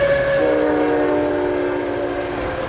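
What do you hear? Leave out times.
Diesel commuter trains passing and sounding their air horns over rumble and wheel clatter. A horn's pitch falls as a train goes by.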